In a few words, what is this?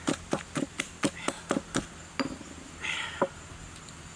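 mortar and pestle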